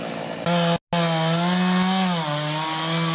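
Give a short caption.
Gas chainsaw cutting into a tree trunk, the engine held at high revs under load, its pitch sagging and recovering as the chain bites.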